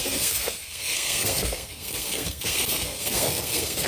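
Crinkling and rustling of a plastic shopping bag being handled, with irregular soft knocks and rubbing from the phone being moved around.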